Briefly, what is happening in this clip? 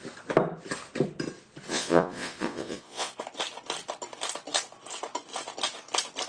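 Slime being kneaded and squeezed by hand in a glass bowl: a rapid, irregular run of sticky clicks and pops as air pockets in the slime burst, with the occasional knock against the bowl.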